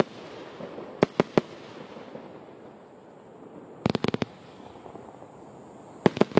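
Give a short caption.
Vivid Pyrotechnics Gold Fever, a 75-shot 30 mm compound firework cake, firing: rapid volleys of sharp bangs as the tubes launch and the shells burst. It starts at once and goes in waves.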